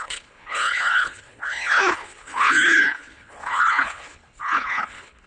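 Muscovy ducks calling during mating: a regular series of about seven harsh, pitched calls, roughly one a second, each about half a second long, loudest about three seconds in.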